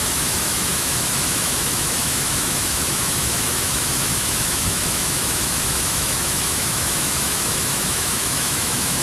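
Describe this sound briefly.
Steady rushing roar of a waterfall plunging into a pool, with water churning around nearby rocks.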